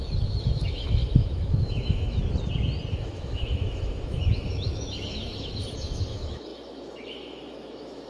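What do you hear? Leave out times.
Outdoor ambience.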